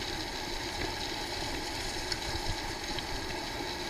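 Steady rushing noise of a mountain bike descending a gravel track at speed: wind on an action camera's microphone and tyres rolling over gravel, with a few faint clicks.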